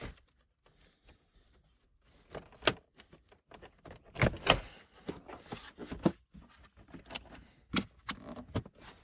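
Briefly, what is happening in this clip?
Irregular clicks and knocks of a Porsche Panamera's plastic front door panel and its clips being worked loose by hand.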